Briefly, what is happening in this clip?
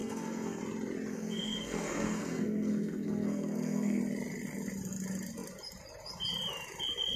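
Road traffic crossing the railway.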